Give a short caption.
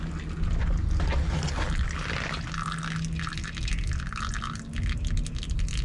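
Engine oil spraying and splattering from a loose oil fitting, with scattered ticks and drips over a steady low hum.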